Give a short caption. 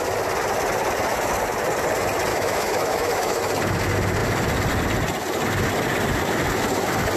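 Lippmann-Milwaukee 4800R crushing and screening plant running while shell rock is fed through it: a loud, steady mix of engine hum and the rattle of the vibrating feeder and rock.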